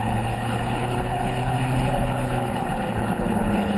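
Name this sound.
motorcycle engine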